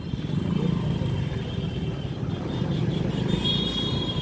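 Ride-along sound from a motorcycle in city traffic: a steady engine and road rumble, with a short vehicle horn beep near the end.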